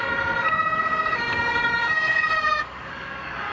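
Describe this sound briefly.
German two-tone emergency siren (Martinshorn) on a passing Volkswagen Caddy emergency vehicle, alternating between two pitches and growing louder as it comes close.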